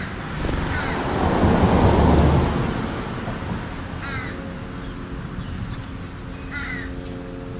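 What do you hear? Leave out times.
Crows calling, a scattered series of short caws.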